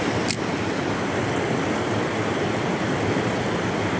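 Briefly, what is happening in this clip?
Steady, loud rush of river water running over rocks and rapids.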